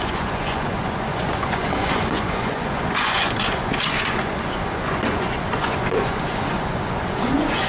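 Cardboard camera box being handled and opened on a wooden table: a few sharp knocks as it is set down and tapped, and a short run of cardboard scraping and rustling as the flap is opened and the inner tray slides out, over a steady hiss.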